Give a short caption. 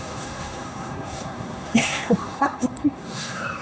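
Low background noise.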